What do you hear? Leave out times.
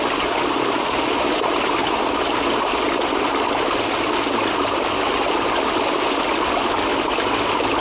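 Small forest stream running, a steady even rush of flowing water.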